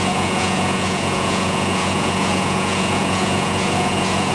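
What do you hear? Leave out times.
Steady machine hum with hiss, a small motor or fan running.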